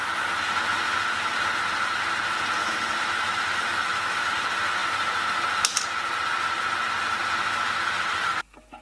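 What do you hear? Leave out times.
Small metalworking lathe running.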